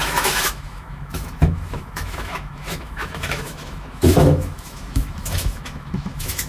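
Trading-card packs and a cardboard box being handled on a table: a rustle at the start, then scattered knocks and taps as things are set down, the loudest about halfway through.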